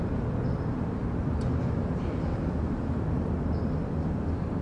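Steady low rumbling wind buffeting on the camera's microphone, with a faint tick about one and a half seconds in.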